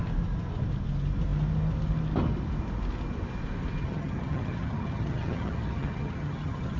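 Steady low rumble of a moving vehicle, with a low hum that fades out and a single sharp knock a little under two and a half seconds in.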